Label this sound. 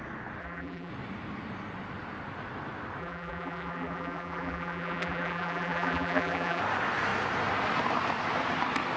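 traffic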